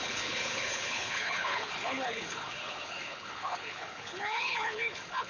CK 39/73 Godowlia Road, Govindpura, Varanasi, Uttar Pradesh, Indien - varanasi, evening life
Varanasi, Uttar Pradesh, India, 17 February, 20:30